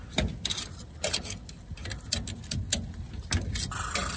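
Metal tongs clicking and clacking against the smoker's wire grate as racks of ribs are turned, in irregular sharp clicks over a steady low rumble.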